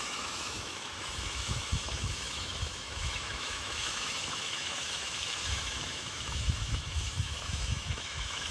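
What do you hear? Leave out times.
Pieces of fish sizzling in a pot of hot oil over a wood fire: a steady frying hiss, with a few low bumps.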